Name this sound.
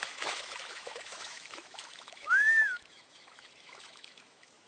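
water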